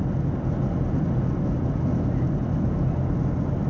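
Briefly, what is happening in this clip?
Steady, deep cabin drone of a Boeing 737-800 in flight, heard from a window seat: the noise of its CFM56-7B turbofan engines and of air rushing past the fuselage.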